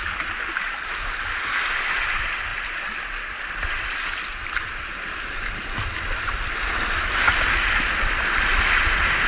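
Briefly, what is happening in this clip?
Rushing whitewater of a river rapid heard from a kayak running it, with water splashing over the boat and a low rumble underneath.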